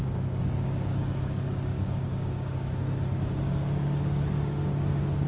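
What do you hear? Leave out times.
Motor vehicle engine running while under way, with road and wind noise. The engine note steps down and back up in pitch several times as the speed changes.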